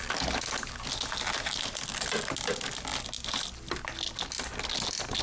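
Ratcheting box-end wrench clicking in a fast, uneven run as a 13 mm master cylinder mounting nut is backed off its stud.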